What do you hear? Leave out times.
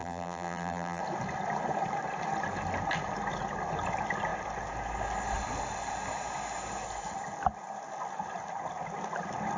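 Underwater ambience: a steady muffled rushing noise.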